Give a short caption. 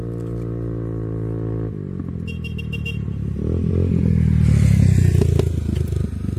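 Kymco Xciting 250 scooter with a replica Akrapovič exhaust accelerating away.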